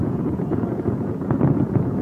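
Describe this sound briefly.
Fireworks display: a dense, irregular barrage of aerial shell bursts and crackles.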